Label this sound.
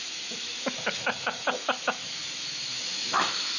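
dog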